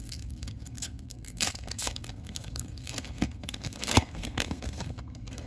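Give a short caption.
Foil trading-card pack wrapper crinkling and tearing as it is pulled open by hand.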